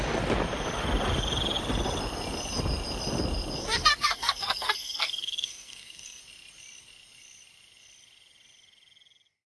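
Night ambience of crickets chirping and frogs croaking, dense for about six seconds and then fading away. A quick run of rising chirps comes about four seconds in.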